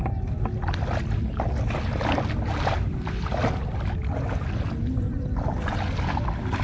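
Bare feet splashing through shallow muddy water: a run of wading steps, each with a short slosh of water.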